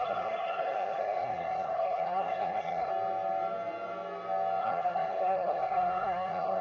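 Civil defense siren wailing, several steady tones sounding together, with a brief drop about halfway through before it cuts back in.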